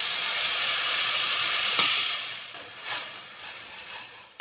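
Onion paste frying in hot butter with garlic in a kadai: a steady sizzle that dies away after about two seconds, then a sharp clink and a few light scrapes of a spoon stirring the pan.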